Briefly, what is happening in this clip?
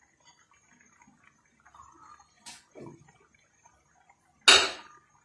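Pasta boiling in water in a nonstick frying pan.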